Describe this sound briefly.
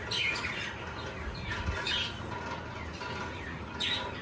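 A flock of budgerigars chattering and squawking in an aviary, many short high calls overlapping with wing flaps. A few low knocks.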